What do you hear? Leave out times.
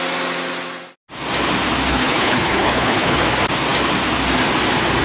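Bobcat compact track loader's diesel engine running steadily.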